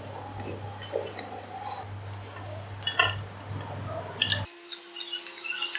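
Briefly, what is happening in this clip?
Metal ladle clinking against a steel stockpot and a plate as boiled prawns are scooped out and served.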